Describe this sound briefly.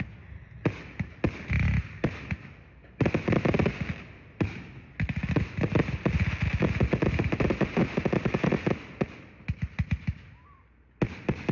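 A consumer fireworks cake firing its shots: rapid sharp pops and crackling over a hiss, in several volleys with brief lulls between them.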